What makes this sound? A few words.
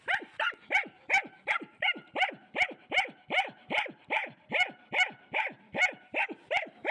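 dog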